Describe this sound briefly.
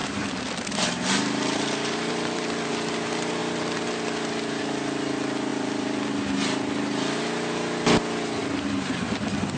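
Dirt-track race car's engine heard from inside the cockpit, running at part throttle with its pitch rising and falling.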